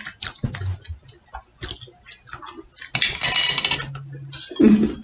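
Wooden chopsticks clicking lightly against a porcelain platter as steamed fish is picked apart, with a louder, noisier stretch about two and a half seconds in.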